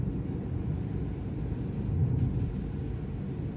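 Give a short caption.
Steady cabin noise of a car driving on wet road at about 50 km/h: a continuous low rumble of tyres and engine.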